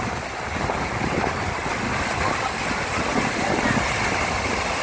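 Sea waves washing in and breaking as a steady rushing noise, with wind gusting on the microphone.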